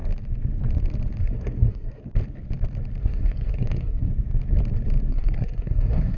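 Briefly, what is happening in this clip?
A 2016 Specialized Enduro Expert Carbon mountain bike rolling fast down dirt singletrack, its tubeless tyres rumbling and the bike clattering in quick, irregular ticks over stones and roots. Heavy wind rumble on the microphone runs under it.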